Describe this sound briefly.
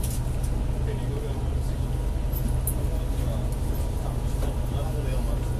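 Steady low rumble of a city bus's engine and road noise, heard from inside the passenger cabin.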